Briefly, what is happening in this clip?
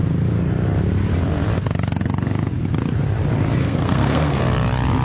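Youth ATV (quad) engines revving up and down as racers ride along a dirt trail, their pitch rising and falling again and again as they pass close by.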